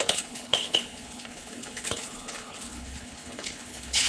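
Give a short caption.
Egg-battered bread frying in oil in a pan, with a few light clicks.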